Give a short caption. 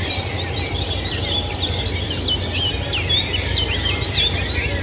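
A chorus of many birds chirping and singing at once.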